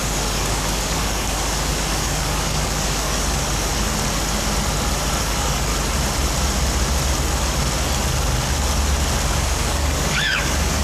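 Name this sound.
ambient noise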